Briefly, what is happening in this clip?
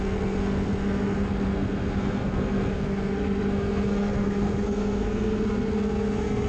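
Legend race car's Yamaha four-cylinder motorcycle engine, heard from inside the cockpit, running at part throttle under caution.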